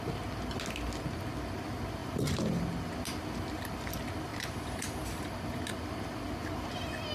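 Scattered sharp clicks and crunches of a kitten chewing dry kibble from a steel bowl, with a dull thump about two seconds in as kittens wrestle beside it. Near the end comes a short, wavering high-pitched kitten mew.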